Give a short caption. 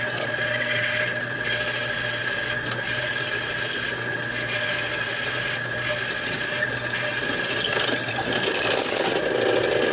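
Drill press running with a twist drill bit cutting through aluminum extrusion: a steady motor hum and a high whine, with a rougher cutting sound as the bit bites.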